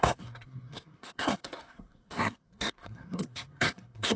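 Irregular sharp wooden knocks and clatter from work on a pine timber frame, about a dozen in all, over a faint steady low hum.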